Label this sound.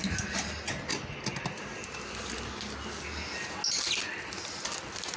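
lovebird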